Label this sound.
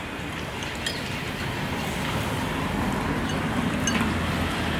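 utensils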